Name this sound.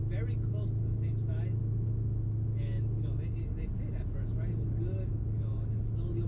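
car engine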